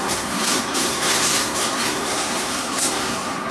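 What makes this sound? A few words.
knocks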